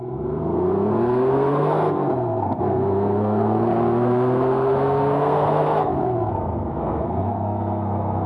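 1992 Porsche 911 Carrera 2's air-cooled 3.6-litre flat-six engine and exhaust pulling through the gears. Revs climb, drop at an upshift about two seconds in, then climb again. About six seconds in the throttle is lifted, and the revs fall away and settle to a steady cruise.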